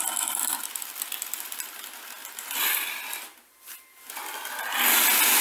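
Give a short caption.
Motorized LEGO Technic tank driving on its tracks: small electric motors and plastic gears whirring with track clatter, in three spurts with short pauses, the last one the longest and loudest.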